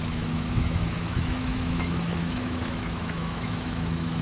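A steady, high, finely pulsing chorus of insects, with soft footsteps and a low steady hum beneath it.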